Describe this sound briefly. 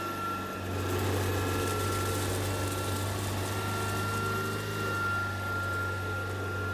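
Shark WandVac cordless stick vacuum switched on.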